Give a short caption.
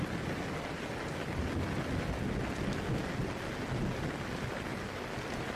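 Torrential rain pouring steadily on a camping tent, with thunder.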